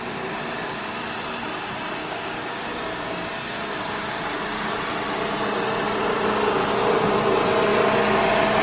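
Toro Greensmaster walk-behind reel mower running steadily as it cuts a putting green. It gets louder over the second half as it comes closer.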